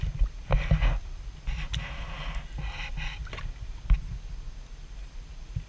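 Low wind rumble on a boat at sea, with a few sharp knocks, the loudest about half a second in and again about three and a half seconds in, and a brief hiss of water in the middle.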